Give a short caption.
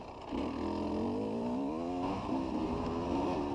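Dirt bike engine revving up and down repeatedly as the throttle is opened and eased.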